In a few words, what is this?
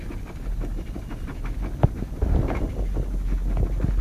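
dog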